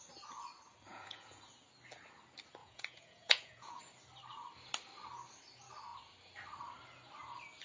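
A bird calling over and over, one short call about every second. A few sharp clicks or taps come through it, the loudest a little before the middle.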